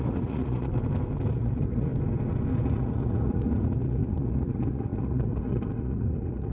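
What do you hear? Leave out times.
Ariane 5 rocket at liftoff, its Vulcain main engine and two solid rocket boosters burning: a steady, deep roar.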